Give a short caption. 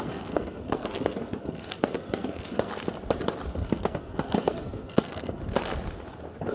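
Fireworks going off in a dense, unbroken barrage: many aerial shells bursting, with rapid bangs and crackling overlapping one another.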